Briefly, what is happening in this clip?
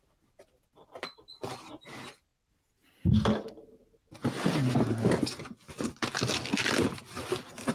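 Cardboard shipping box being handled and opened.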